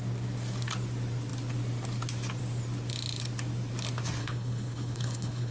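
Correction tape being run across planner paper in two short, scratchy strokes, with a few light clicks of the plastic dispenser in between, over a steady low hum.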